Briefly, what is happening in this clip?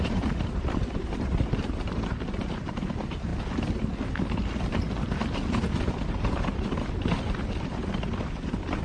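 Footsteps on a gravel trail in a steady walking rhythm, over a constant low rumble.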